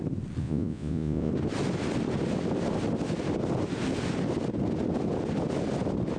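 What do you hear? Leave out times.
Strong wind blowing across the camcorder's microphone, a loud, dense rushing.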